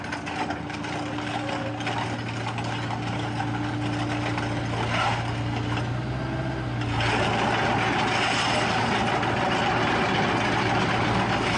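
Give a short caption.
Komatsu PC60-8 excavator's 3.2-litre four-cylinder diesel running steadily as the machine is driven about.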